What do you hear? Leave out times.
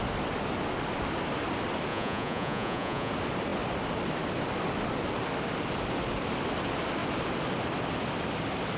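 Ocean surf breaking on a beach: a steady, even rush of noise.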